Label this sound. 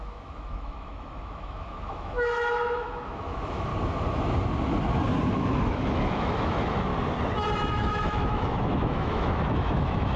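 passing train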